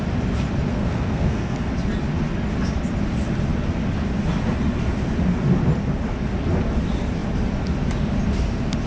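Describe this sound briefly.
Sydney suburban train.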